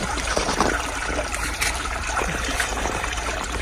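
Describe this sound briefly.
Spring water trickling steadily in an ice-swimming hole, a quiet even wash of running water with a few faint clicks.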